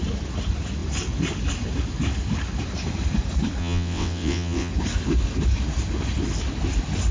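Freight cars of a passing train rolling along the rails: a steady low rumble of steel wheels, with irregular clicks and clanks from the wheels and running gear.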